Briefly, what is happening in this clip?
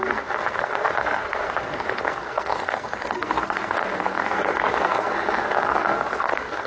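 Rad Power Bikes RadMini e-bike climbing a dirt trail on low pedal assist: steady tyre and trail noise with a faint low hum from the hub motor.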